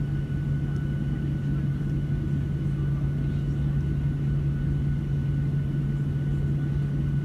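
Boeing 737-700 cabin noise while taxiing: the CFM56-7B engines at low taxi power give a steady low hum with a faint steady whine above it, under a constant rumble.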